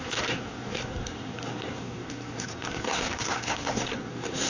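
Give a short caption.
Paper letters being handled, rustling and crinkling in several bursts.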